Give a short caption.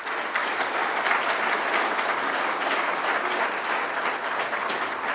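Audience applauding.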